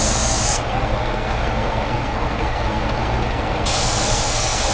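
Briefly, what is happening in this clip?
Paasche airbrush spraying in spells of steady hissing, cut off and restarted several times.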